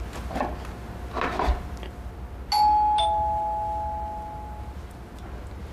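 Two-tone ding-dong doorbell chime: a higher note, then a lower one about half a second later, both fading out over roughly two seconds. Before it, a few light knocks and scrapes of a knife and bread on a wooden board.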